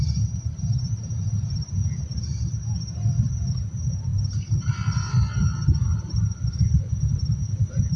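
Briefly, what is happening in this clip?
Crickets chirping in a steady high trill over a continuous low, crackling rumble.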